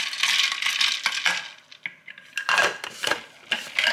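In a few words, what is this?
straw stirring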